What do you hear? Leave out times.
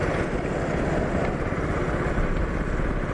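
Motorcycle engine running steadily while riding at road speed, with wind and road noise on the microphone.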